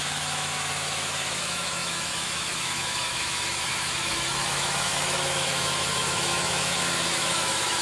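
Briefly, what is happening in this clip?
Ural 6x6 truck's engine running steadily as the truck drives off-road laden with logs, growing gradually louder.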